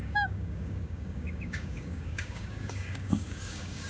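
Newborn baby monkey giving one short, high squeak with a slight falling pitch.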